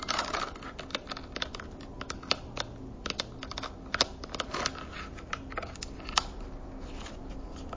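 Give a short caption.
Fingers pressing and tapping the buttons and plastic case of a small remote control for LED lights, giving a string of irregular clicks.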